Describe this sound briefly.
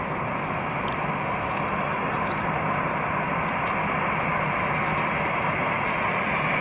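Turbofan engines of a twin-engine narrowbody jetliner at taxi idle: a steady jet engine noise that grows a little louder as the aircraft taxis closer.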